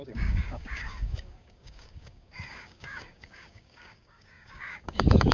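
A crow cawing several times in a loose series of short harsh calls. Near the end a much louder run of quick sharp knocks cuts in.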